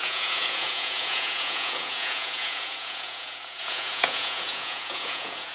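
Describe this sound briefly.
Chicken pieces with onion and turmeric sizzling as they fry in a stainless-steel pot, browning with the spices, while a metal spoon stirs them, scraping and clicking against the pot.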